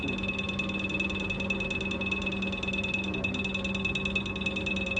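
Steady electrical hum of a small machine with a fast, even fluttering pulse, about nine ticks a second.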